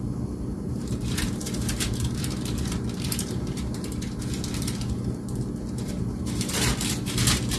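Crinkling of a thin wrap being peeled and lifted off a glass bowl of risen dough, in scattered crackles that come thicker about a second in and again near the end.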